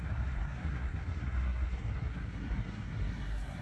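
Steady low rumble of outdoor background noise, strongest in the deep bass and unsteady in level.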